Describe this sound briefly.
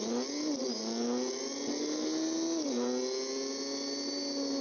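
1973 BMW R75/5's air-cooled flat-twin engine running under way with its sidecar.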